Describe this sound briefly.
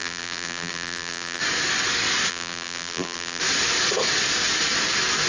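Battered onion rings deep-frying in hot oil in a wok: a steady sizzle.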